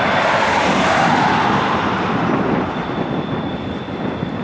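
Double-stack intermodal well cars rolling past: a steady rumble and rush of steel wheels on rail, swelling about a second in and easing slightly toward the end.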